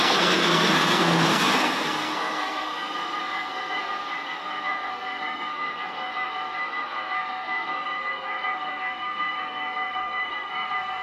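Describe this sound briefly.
Dutch level-crossing warning bell ringing steadily.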